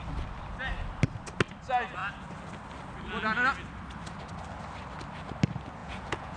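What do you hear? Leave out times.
Sharp thuds of a football being struck and handled, three in all, among short shouts.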